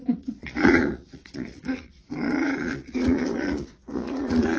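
Goldendoodle puppies play-fighting and growling, a run of short growls that grow longer over the second half.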